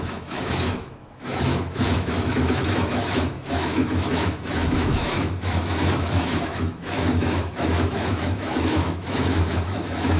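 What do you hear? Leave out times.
A test-rig robot's pair of motor-driven kite-line winches running in short back-and-forth spells as they reel line in and out, replaying a stored kite-flying pattern: a rough, rasping mechanical whirr over a low hum, with frequent brief stops.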